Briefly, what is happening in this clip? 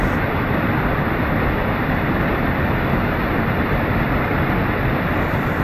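Waterfall pouring into a rock plunge pool: a steady, loud rushing of water close to the microphone.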